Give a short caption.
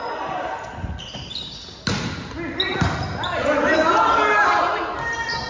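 Volleyball rally on a gym court.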